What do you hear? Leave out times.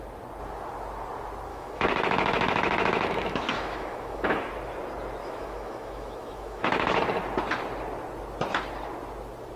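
Battle gunfire.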